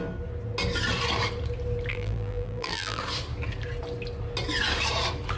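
Metal spatula stirring and scraping through a tofu-and-egg stew in a stainless steel wok: a knock at the very start, then three scraping strokes about two seconds apart, stirring in freshly added palm sugar to dissolve it. A steady low hum runs underneath.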